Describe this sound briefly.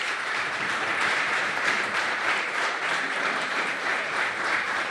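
A crowd applauding, a dense patter of many hands clapping.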